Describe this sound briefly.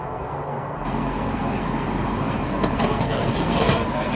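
A large emergency truck's engine idling steadily.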